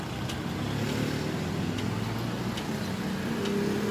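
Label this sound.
hydraulic press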